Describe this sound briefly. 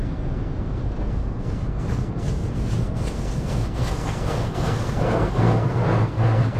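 Automatic tunnel car wash heard from inside the car's cabin: water and foam spraying and wash cloths slapping against the body and windshield over a steady low rumble.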